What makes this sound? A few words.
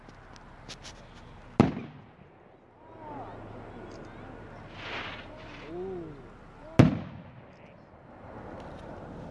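fireworks rocket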